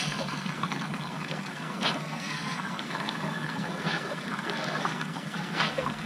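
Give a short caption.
Shallow creek water running and trickling over rocks, with scattered small clicks.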